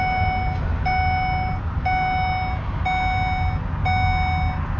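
Ford E-450 dashboard warning chime beeping about once a second: five even, steady tones, each held most of a second, with the ignition switched on and the engine not yet running.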